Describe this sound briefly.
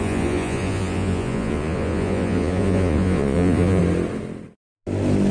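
Diesel engine of a stopped Royal Safari coach bus idling at the kerb, a steady low drone.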